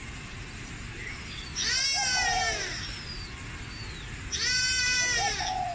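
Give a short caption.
Kittens mewing.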